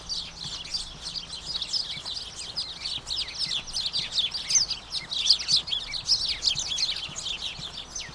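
Birds chirping, many quick falling notes overlapping throughout, busiest in the middle, with the hiker's footsteps on the trail underneath.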